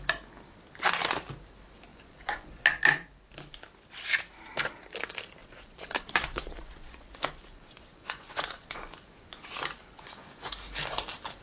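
Crinkling and crackling of a freeze-dried meal pouch as it is handled and worked flat on a wooden table, in irregular bursts of sharp crackles.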